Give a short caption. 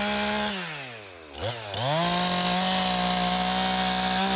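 Stihl two-stroke chainsaw revving to full throttle and cutting through the roots of a stump.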